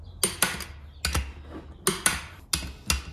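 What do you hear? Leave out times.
Click-type torque wrench clicking off as each beadlock ring bolt reaches its set torque of 32 ft-lb.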